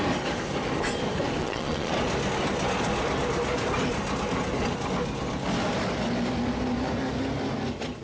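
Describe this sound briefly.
Electric interurban trolley car, TMER&L 846, sounding its horn in several long blasts.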